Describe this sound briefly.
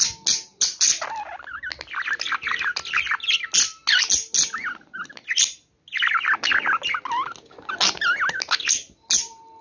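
A budgerigar chattering to its reflection in a mirror: a steady run of soft warbles, chirps, short squawks and quick clicks.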